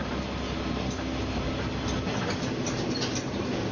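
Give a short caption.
Diesel railcar running along the track, heard from the driver's cab: a steady rumble of engine and wheels.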